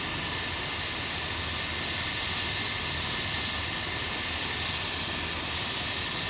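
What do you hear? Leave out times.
Air ambulance helicopter on the ground with its turbines running: a steady high turbine whine over a loud hiss.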